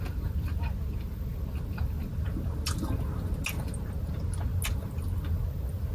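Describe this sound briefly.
Close-miked eating sounds: chewing.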